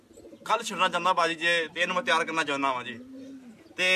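Domestic pigeons cooing in the loft, low rising-and-falling calls mixed in with a man's voice.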